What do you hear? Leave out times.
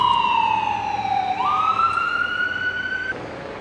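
Falck paramedic ambulance siren going past.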